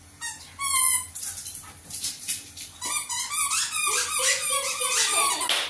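Dog whining and yipping in play over a toy, a string of short high-pitched calls, then a single hand clap about five and a half seconds in.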